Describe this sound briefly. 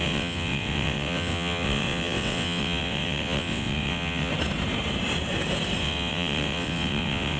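Freight train of articulated intermodal well cars rolling past at close range: a steady, unbroken rush of steel wheels on rail.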